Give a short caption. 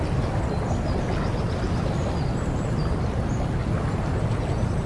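Steady rush of flowing water, with faint high chirps scattered through it.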